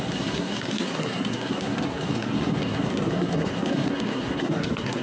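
Burning brush crackling, with scattered small pops and two sharper snaps, one about a second in and one near the end, over a steady low rumble.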